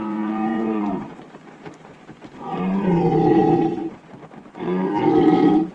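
Red deer roar call sounded three times: three long, pitched bellows, the last one shorter, used to draw in red deer.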